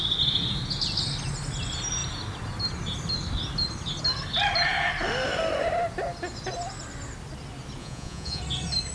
Shillingstone, Dorset, UK - Biplane and farmyard animals.
Farmyard ambiance in early spring.